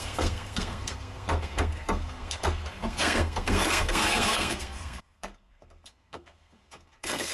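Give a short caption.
Cordless reciprocating saw (Sawzall) cutting into an insulated plasterboard-lined cavity wall.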